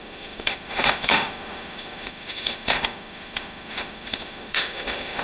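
A few separate small clicks of a quick-release red-dot sight mount being fitted and locked onto a rifle's rail, the sharpest about a second in.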